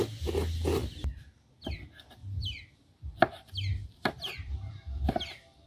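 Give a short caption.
Kitchen-knife strokes.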